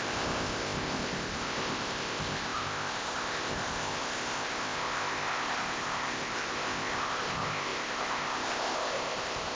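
Steady, dense roadside noise from a marathon course: the sound of passing runners and the watching crowd blending into one even wash.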